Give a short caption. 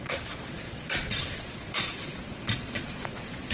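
Dishes and utensils clinking in a series of sharp knocks.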